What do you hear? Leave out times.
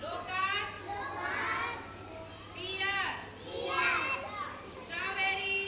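Young children chattering and calling out, several high voices overlapping, with a steady low hum underneath.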